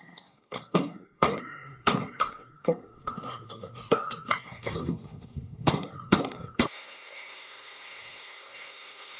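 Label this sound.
angle grinder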